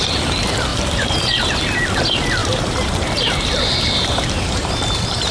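A low, steady hiss with faint, short, falling chirps scattered through it.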